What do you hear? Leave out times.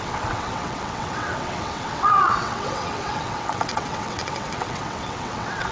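A crow cawing a few times in short arched calls.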